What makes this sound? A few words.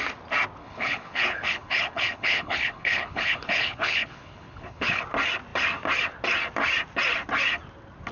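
wire saw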